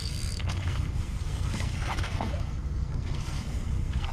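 Wind buffeting the microphone as a steady low rumble, with scattered small clicks and ticks over it.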